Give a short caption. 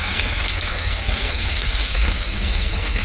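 Sliced onions sizzling in hot oil in a steel karahi, a steady hiss.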